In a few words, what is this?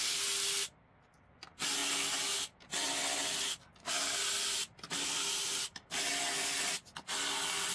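power ratchet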